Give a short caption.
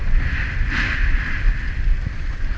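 Bicycle riding on a wet paved path.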